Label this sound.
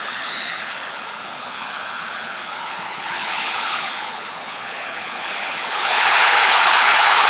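crowd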